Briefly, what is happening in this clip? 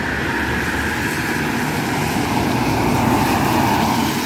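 Diesel engine of a MAN fire engine running as it pulls out of its bay and drives off, mixed with cars and a van passing on a wet road.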